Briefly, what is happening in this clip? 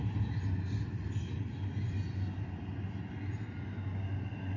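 Loaded double-stack container well cars of a BNSF freight train rolling past: a steady rumble of steel wheels on the rails.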